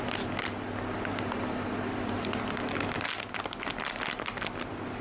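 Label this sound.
plastic bag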